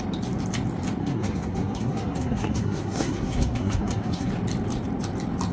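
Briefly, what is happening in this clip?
Eating by hand: fingers mixing rice and chicken curry on steel plates and mouths chewing, many small clicks scattered throughout, over a steady low hum.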